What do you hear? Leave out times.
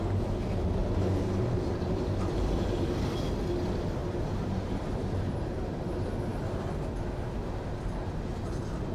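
Empty coal hopper cars of a long freight train rolling steadily past: a continuous rumble of steel wheels on the rails, with a humming tone that comes and goes.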